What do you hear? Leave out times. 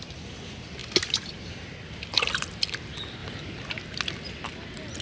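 Two calls from a farm animal, a cow-like moo.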